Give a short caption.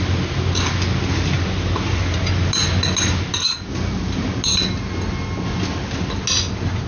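Metal spoon stirring cucumber salad in a glass bowl, with irregular sharp clinks of spoon against glass, and further clinks as the salad is scraped out onto a plate. A steady low hum runs underneath.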